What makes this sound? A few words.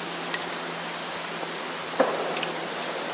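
wood fire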